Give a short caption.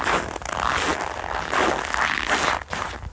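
Footsteps crunching in snow at a walking pace, a continuous run of short scraping crunches.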